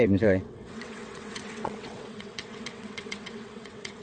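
Dwarf honeybees (Apis florea) buzzing around their open comb: a steady, droning hum made of several tones.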